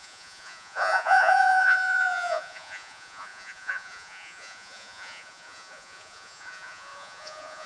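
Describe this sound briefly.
Farmyard fowl calling.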